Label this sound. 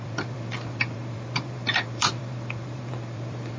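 computer clicks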